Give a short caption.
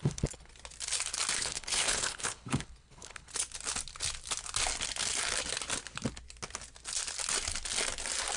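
Foil wrappers of 2015 Panini Prizm football trading card packs being torn open and crinkled by hand, one pack after another.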